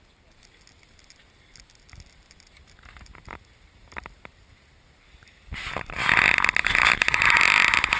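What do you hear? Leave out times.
A sailing dinghy rattling and knocking on its wheeled launch dolly as it is pulled over pavement.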